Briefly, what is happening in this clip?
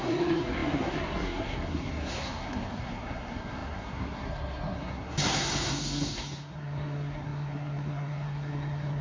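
Mack LR rear-loader garbage truck.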